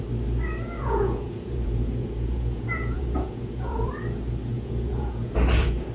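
A cat meowing three times, short high calls, the first sliding down in pitch. A sharp knock sounds just before the end.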